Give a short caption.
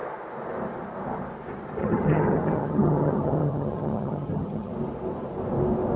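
Loud rolling thunder from a nearby lightning strike.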